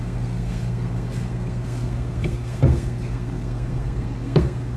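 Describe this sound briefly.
A fish knife working through a headless grey mullet on a paper-towel-covered cutting board, giving scattered sharp clicks and knocks of the blade, over a steady low hum.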